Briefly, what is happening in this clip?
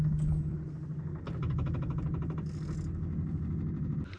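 Small boat outboard motor running steadily.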